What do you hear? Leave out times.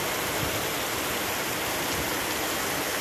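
Heavy tropical rain pouring down steadily, falling off a roof edge and splashing into standing water on the ground.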